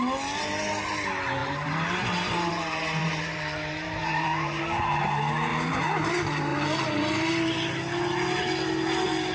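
Drift cars sliding sideways through a corner, engines revving hard and tyres squealing. The engine pitch swings up and down, then holds high and fairly steady in the second half.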